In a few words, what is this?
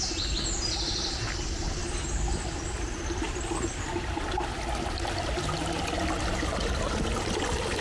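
waterfall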